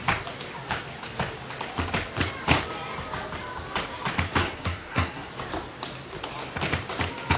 A group of tap dancers were practising in the rotunda. They stood in a circle and took turns to improvise, while a bubble man made huge bubbles nearby that children tried to burst.